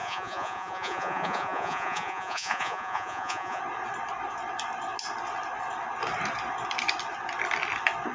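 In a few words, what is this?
clock mainspring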